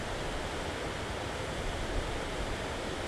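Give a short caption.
Steady wash of water pouring over a low-head dam spillway and running through a shallow rocky river, with wind gusting on the microphone.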